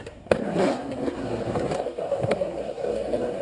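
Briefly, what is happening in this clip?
Skateboard wheels rolling over concrete and asphalt.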